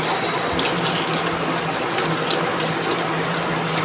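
Cornflour-coated boiled noodles deep-frying in hot oil: a steady sizzle with many small crackles.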